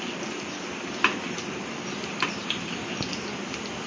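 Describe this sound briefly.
Fish roe fritters sizzling steadily in hot oil in a pan, with a handful of sharp clicks scattered through.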